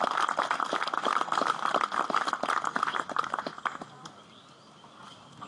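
Audience applause: many hands clapping, which dies away about three and a half seconds in.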